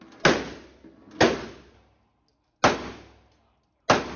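Four pistol shots a second or so apart, each a sharp crack with a short echoing tail off the walls of an indoor shooting range.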